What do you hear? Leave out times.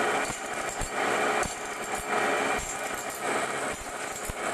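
Automatic band saw blade sharpening machine running: its motor hums steadily while the cam-driven feed and grinding wheel clatter in an even, repeating rhythm as the blade is ground tooth by tooth.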